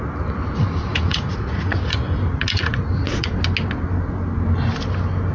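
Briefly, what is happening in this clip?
Light clicks and taps of a hand tool and engine parts being handled on top of a car engine.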